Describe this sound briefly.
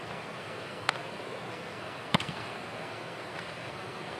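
Soccer ball being kicked and landing in a large indoor turf hall: several sharp, echoing thumps.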